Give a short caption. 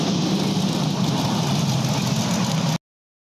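Monster truck engine running steadily and loudly.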